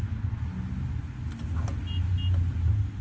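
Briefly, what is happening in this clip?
Gas pump dispenser beeping while it is worked.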